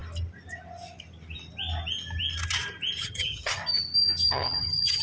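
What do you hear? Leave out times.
Birds chirping.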